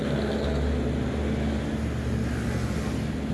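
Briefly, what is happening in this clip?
Motorcycle engine running while riding, a steady low hum that swells a little now and then, over road and wind noise.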